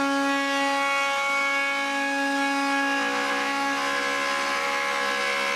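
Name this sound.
router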